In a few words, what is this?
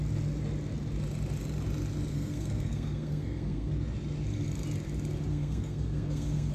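cable car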